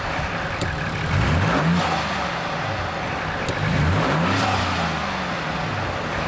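Ford Bronco Raptor's 3.0-litre twin-turbo EcoBoost V6 idling and revved three times, each rev rising and falling back to idle. There is no blow-off psh on lift-off, because the factory blow-off valve recirculates the air back into the intake.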